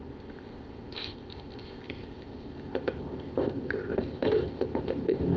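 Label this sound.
fish handling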